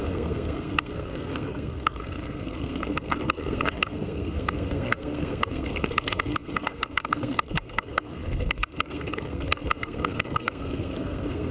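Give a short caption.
Mountain bike descending a dirt singletrack at speed: a steady rumble of wind and tyres on dirt, with many sharp clicks and rattles from the chest-mounted camera banging on its mount.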